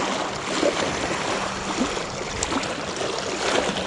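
Small waves lapping and washing over a rocky lakeshore, with a few short splashes and knocks.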